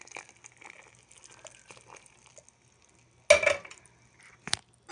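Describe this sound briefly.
A metal spoon clinking and scraping against a glass bowl while stirring cassava starch scalded with hot liquid for pão de queijo dough.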